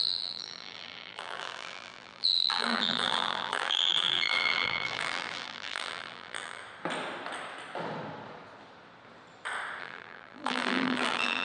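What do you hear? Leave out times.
Table tennis ball being hit back and forth: runs of sharp clicks as it strikes the bats and the table, in several short rallies separated by pauses.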